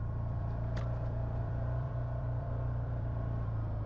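Can-Am Maverick Sport 1000's V-twin engine running steadily at low speed as the side-by-side crawls over rocks, with one sharp knock about a second in.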